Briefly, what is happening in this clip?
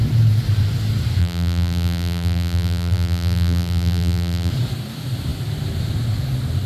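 Jet ski and boat engines droning steadily over the rush of churned wake water.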